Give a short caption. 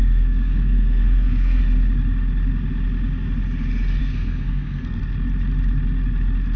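Honda motorcycle with a full aftermarket exhaust idling steadily with a deep, even low note.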